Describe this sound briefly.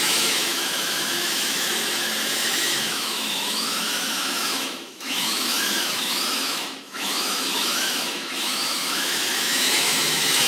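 Tamiya TB02D electric RC drift car running: a motor-and-drivetrain whine that rises and falls in pitch with the throttle, with a few brief lifts off the throttle.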